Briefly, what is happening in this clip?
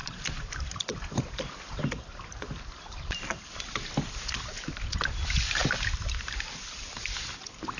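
Lake water lapping and dripping against the side of a boat, with scattered small splashes and light ticks, as a hand holds a bass in the water.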